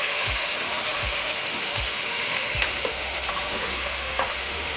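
Mutton sizzling as it fries in hot ghee in a pressure cooker, stirred with a steel ladle that scrapes and knocks against the pot now and then.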